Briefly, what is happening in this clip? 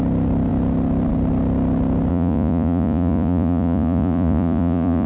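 Triumph Scrambler motorcycle engine running loud and steady at a constant cruising speed, with no change in revs.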